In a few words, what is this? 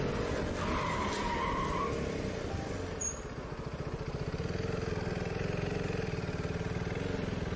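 motorcycle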